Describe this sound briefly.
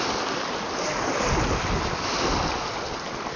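Wind gusting on the microphone in low rumbles, over choppy harbour water sloshing and lapping against the boat hulls and quay wall in uneven surges.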